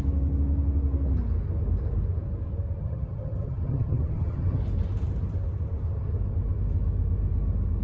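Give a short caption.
Alexander Dennis Enviro400 double-decker bus heard from inside the passenger saloon while driving: a steady low engine and road rumble with a humming drone.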